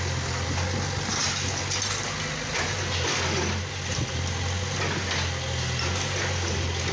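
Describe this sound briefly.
Kobelco SK50UR mini excavator's diesel engine running steadily under load while its bucket pushes down brick walls.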